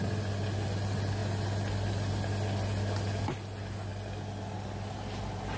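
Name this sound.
motor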